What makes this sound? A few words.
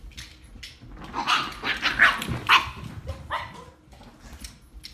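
dog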